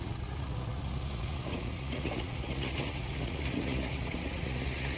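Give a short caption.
John Deere tractor's diesel engine running steadily.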